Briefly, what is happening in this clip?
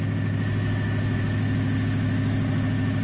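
Lifted 1985 Ford F-150 pickup with a Ford Racing crate engine, idling steadily.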